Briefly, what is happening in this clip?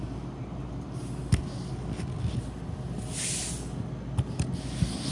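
Phone being handled and moved close to a floor: scattered knocks and rubbing.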